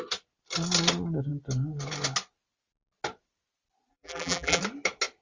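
Paintbrushes clicking and rattling against each other as they are sorted through to pick one out: a few light clicks early on, one lone click near the middle, and a busier run of clicks near the end.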